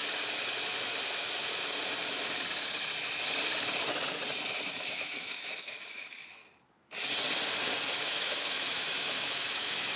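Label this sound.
power drill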